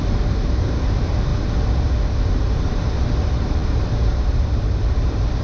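Steady airliner flight-deck noise in flight: air rushing past the cockpit and the engines running, heard as a deep, even rumble with a hiss over it.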